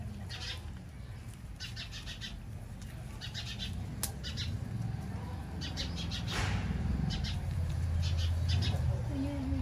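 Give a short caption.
Rabbits munching fresh green stems, with quick runs of crisp crunching clicks coming again and again as several chew at once.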